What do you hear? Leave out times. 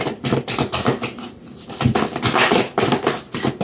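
A tarot deck being shuffled by hand.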